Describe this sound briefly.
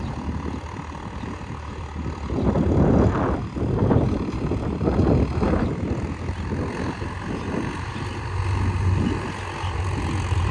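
Swaraj 744 FE tractor's three-cylinder diesel engine running steadily while working a field with a disc harrow.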